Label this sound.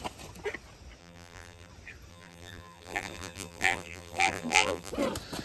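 animal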